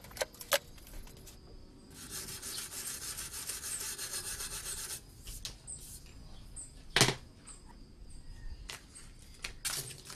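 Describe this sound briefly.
Cast-aluminium Yamaha Mio Sporty crankcase cover being handled and shifted on a wooden block: scattered metallic clanks and knocks.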